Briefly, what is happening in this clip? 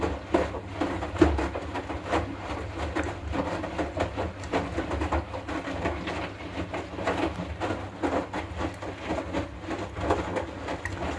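Hoover front-loading washing machine in its final rinse: the drum turning the wet laundry through the rinse water, with irregular sloshing and soft thuds over a steady low motor hum.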